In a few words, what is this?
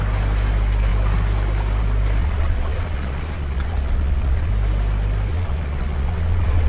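boat motor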